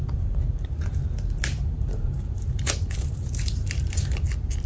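Plastic wrapping being torn and peeled off a canvas: irregular crinkles and crackles, single sharper ones about one and a half seconds in and near three seconds, then a busier run of crackling toward the end.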